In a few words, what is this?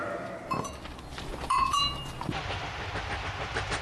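steam locomotive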